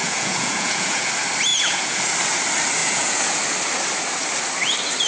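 Steady rushing wash of rainwater flooding a street, with cars wading through the floodwater. Brief faint high chirps about one and a half seconds in and twice near the end.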